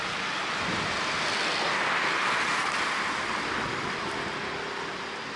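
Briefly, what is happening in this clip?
Road traffic passing close by on a city street.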